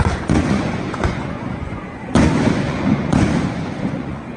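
Aerial firework shells bursting in a fireworks display: about five sharp bangs, each followed by a rolling echo, the loudest two coming about two and a half and three and a half seconds in.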